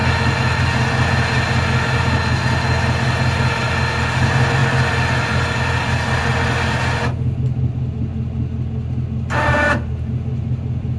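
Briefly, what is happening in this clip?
Pickup truck engine idling steadily.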